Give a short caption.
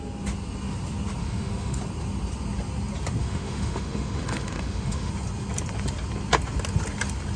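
Steady low rumble inside an airliner cabin.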